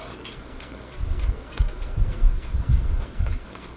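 Dull low thumps close to the microphone, about three a second, from a little after the start until near the end, while a burger is handled in both hands.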